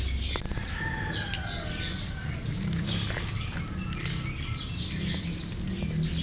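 Birds chirping over outdoor background noise with a low steady hum; about half a second in, a loud sound starts suddenly and fades away over about a second.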